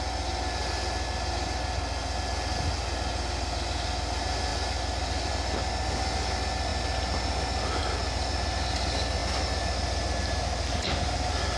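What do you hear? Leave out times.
Engine of a lifted 4x4 off-road truck running steadily at low revs as it crawls through deep snow, growing gradually louder as it approaches.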